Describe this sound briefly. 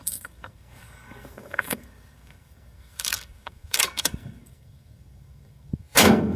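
Remington 700 bolt-action rifle being worked: a few short metallic clicks and clacks as the bolt is cycled and the rifle readied.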